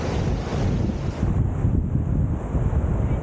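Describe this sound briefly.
Wind buffeting the microphone in a steady low rumble, over surf washing up the beach at the water's edge.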